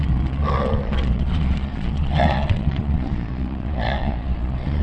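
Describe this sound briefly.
Wind rumbling on the microphone of a camera carried by a cyclist climbing a hill.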